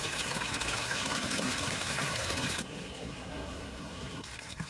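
Water pouring from a pipe into a swimming pool, a steady splashing hiss that drops to a quieter hiss about three seconds in.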